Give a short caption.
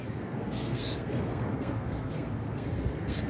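Steady low rumble with a hiss over it on open water, with a few faint, short high chirps scattered through.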